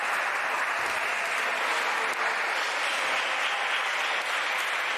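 Steady din of a busy table-tennis hall: a dense, even clatter like applause from many celluloid-type plastic balls striking tables and bats at once, with crowd noise mixed in.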